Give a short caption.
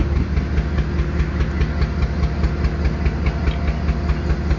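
Diesel freight locomotive running with a fast, even pulsing beat and a steady low hum.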